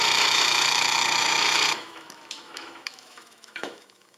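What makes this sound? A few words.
electric motor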